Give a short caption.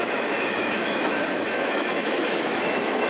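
Freight cars rolling past close by: a steady rumble of steel wheels with clicking over rail joints and thin, steady wheel squeal.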